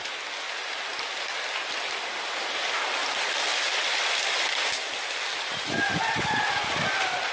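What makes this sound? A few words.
rooster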